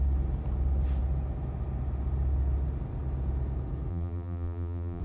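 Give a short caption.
Engine and road noise inside a truck cab as it drives slowly.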